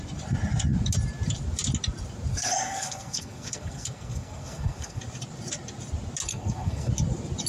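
Scattered light metallic clicks and taps from a bolt being unscrewed by hand on the refrigerant line fitting of a 2010 Honda CR-V's AC compressor, over a low rumble.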